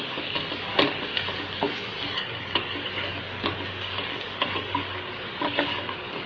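Black nightshade leaves sizzling as they sauté in a non-stick frying pan, stirred with a wooden spatula that scrapes and knocks against the pan about once a second.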